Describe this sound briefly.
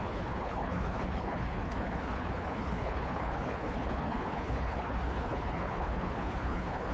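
Steady low rumble and hum of a railway yard, with a few faint ticks; no train passes. The hum fits an electric ICE train standing idle with its equipment running.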